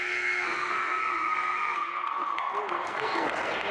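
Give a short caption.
Basketball game in a gym: ball bouncing on the hardwood court under steady shouting from players and spectators.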